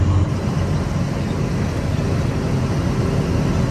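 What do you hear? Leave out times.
Cab noise of a Scania 113 truck descending slowly on a wet road: the six-cylinder diesel runs steadily under a wash of tyre and road hiss.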